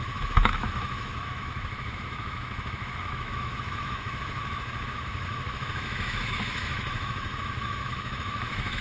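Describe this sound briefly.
Motorcycle engines idling with a steady low rumble.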